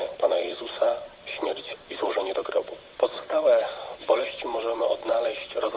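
Speech only: a person talking steadily, with a thin sound that has little bass.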